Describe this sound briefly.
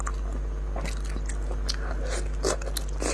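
Close-miked eating: biting, gnawing and chewing spicy braised meat on the bone, with many small crunches and wet clicks at an irregular pace, over a steady low electrical hum.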